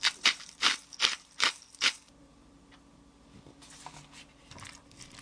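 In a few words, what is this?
pepper mill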